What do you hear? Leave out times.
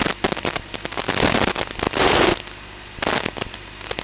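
Crackling static bursts on the audio of an analog FPV video feed from a Walkera F210 racing drone, over a steady faint hum.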